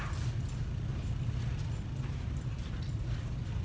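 A small dog working a scent search on a leash: faint jingling of its collar tags and light high clicks, with one short breathy burst just after the start. A steady low room hum runs underneath.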